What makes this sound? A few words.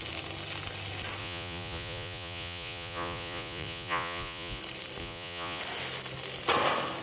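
welding arc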